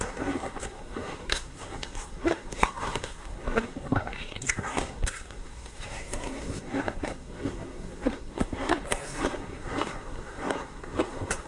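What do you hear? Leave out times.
Person biting and chewing shaved ice.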